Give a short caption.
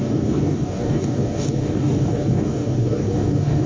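Steady low rumble of water and the hull of a kayak at sea.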